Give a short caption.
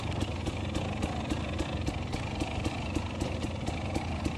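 KTM enduro dirt bike engine running steadily.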